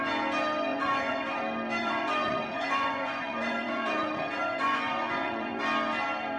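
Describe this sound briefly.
Swinging church bells of St. Stephan pealing together, heard close up beside the big Stephanus bell in the bell chamber: a steady run of overlapping strikes, each ringing on in deep, sustained tones. The recording is damped, so the ring comes through somewhat muffled.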